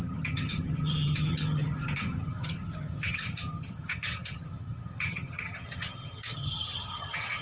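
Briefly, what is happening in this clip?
Ring spanner and screwdriver clinking against the rocker-arm adjusting screw and lock nut of a Mahindra Scorpio 2.6 engine's valve train as the valve clearance is set and the lock nut tightened: scattered sharp metallic clicks over a steady low hum.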